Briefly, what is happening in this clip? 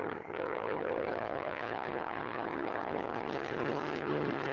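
JASDF F-15 fighter's twin jet engines in a loud, continuous roar during a display manoeuvre.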